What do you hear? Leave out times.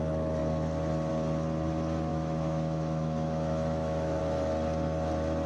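Small boat's motor running at a steady cruising speed, an even drone that holds without change.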